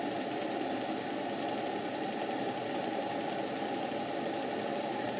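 Model marine steam engine running steadily on about 20 psi of steam from its boiler, with its crankshaft-driven water pump working; the engine runs smoothly, which shows it is in good order.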